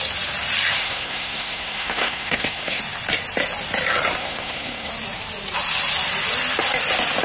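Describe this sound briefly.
Tempeh slices deep-frying in hot oil in a wok, a steady sizzle that swells several times, with scattered crackles and clicks.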